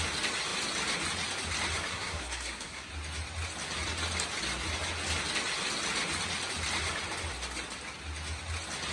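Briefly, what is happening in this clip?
Heavy rain falling as a steady hiss, with wind rumbling on the microphone.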